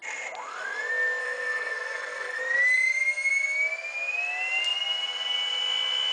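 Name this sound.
electric motor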